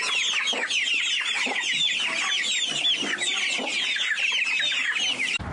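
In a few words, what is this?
chicken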